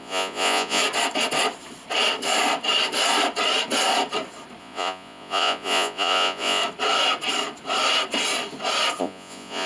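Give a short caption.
A flat wooden block faced with heavy-duty sandpaper is pushed back and forth by hand over a new piano pinblock.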